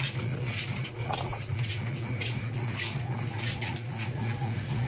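Mouth sounds of eating by hand: chewing with soft smacks and clicks, several times, as fingers work into seafood and rice. A steady low hum runs underneath.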